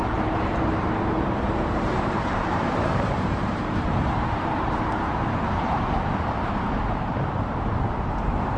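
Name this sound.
traffic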